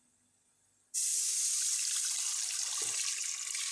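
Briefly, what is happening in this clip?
Palm fruit extract (banga juice) poured in a thick stream from a bowl into an empty metal pot, splashing steadily.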